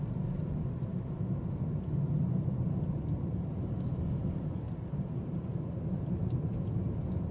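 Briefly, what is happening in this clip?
Steady low drone of a car heard from inside the cabin while driving on a paved road, engine and tyre noise together, with a few faint clicks now and then.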